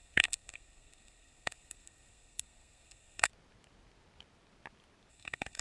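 Irregular sharp clicks and taps heard underwater through the camera: one or two early, single ones at about two seconds and three and a half seconds, then a quick loud cluster of clicks and knocks near the end.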